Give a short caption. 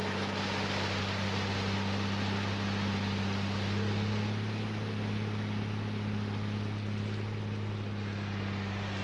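A 1983 Mercedes Unimog U1700L truck's six-cylinder diesel engine pulling steadily as the truck drives through a shallow creek, with water hissing and splashing around its tyres.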